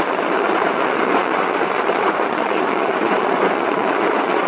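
Fireworks going off from a skyscraper in a steady, dense crackling, with no clear gap.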